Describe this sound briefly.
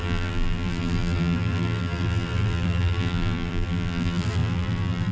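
Yamaha MT-series motorcycle engine running under way.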